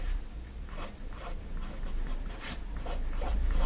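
Pen writing numbers on paper, its tip scratching in short, irregular strokes as digits are written out.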